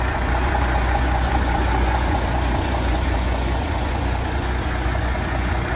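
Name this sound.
truck engine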